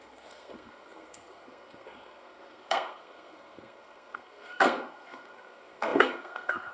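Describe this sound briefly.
Spoon and chopsticks clinking and knocking against bowls as noodles are eaten.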